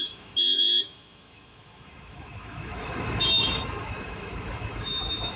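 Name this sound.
vehicle horn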